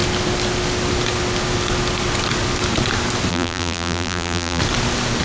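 Horse cantering on indoor arena footing, its hoofbeats coming as short uneven knocks that grow thicker as it nears and takes a jump, over a steady hiss and a faint low hum.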